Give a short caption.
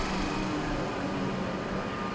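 Melbourne suburban electric multiple-unit train rolling along the platform. Steady running noise with a low hum and a faint higher whine from the train's equipment.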